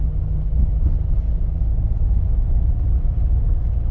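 1984 Daihatsu Hijet 1000 on the move, heard from inside its cab: a steady, loud low rumble of engine and road noise.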